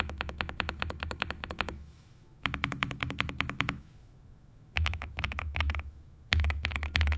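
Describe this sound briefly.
Typing on a stock YUNZII B75 gasket-mount mechanical keyboard with LEOBOG Graywood V3 linear switches, a polycarbonate plate and double-shot ABS keycaps: dense key clacks, thocky in tone.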